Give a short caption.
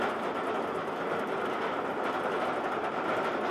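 Steel roller coaster train of a B&M wing coaster running on its track: a steady loud rumble of wheels on rail, with faint thin squealing tones above it.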